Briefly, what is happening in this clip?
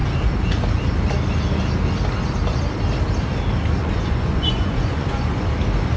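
Steady outdoor background noise with a low rumble, and faint bird chirps now and then.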